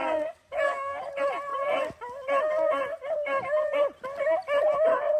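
A pack of beagles baying in quick, overlapping calls with only brief breaks, the hounds giving voice as they run a rabbit's scent trail.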